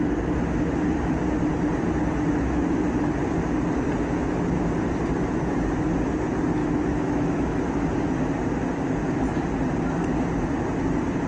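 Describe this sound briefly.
Steady cabin noise of an Airbus A320neo in flight, heard from a window seat beside its Pratt & Whitney geared turbofan engine: an even rush of engine and airflow with a low steady hum.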